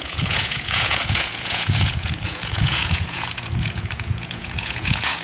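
Plastic packaging of a fidget toy crinkling and rustling irregularly as it is handled and opened, with soft handling bumps.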